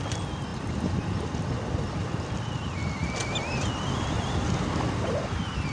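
Wind rushing over the microphone and a steady low road rumble from a moving vehicle. A thin, wavering high tone comes in about halfway through.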